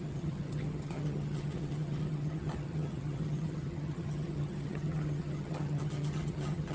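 A steady low hum fills the room, with faint, brief scratches of a small paintbrush working acrylic paint on canvas now and then.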